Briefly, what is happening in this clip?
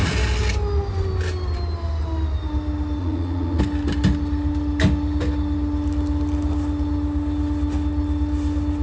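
Small rear-loader garbage truck running with a low rumble and a steady whine.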